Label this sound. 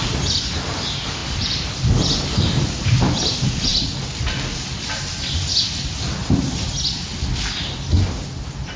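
birds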